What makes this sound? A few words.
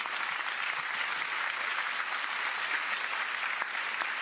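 applause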